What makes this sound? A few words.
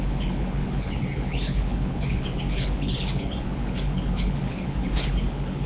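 canary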